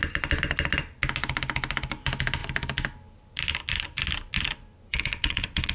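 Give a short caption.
Typing on a mechanical keyboard with L&F POM linear switches.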